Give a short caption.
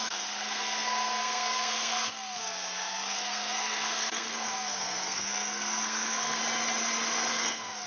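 Table saw running steadily.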